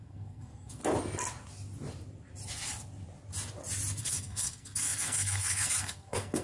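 Hands handling cut polystyrene foam pieces, the foam rubbing and scraping against fingers and the plastic sheet beneath in uneven stretches, with three short sharp clicks near the end.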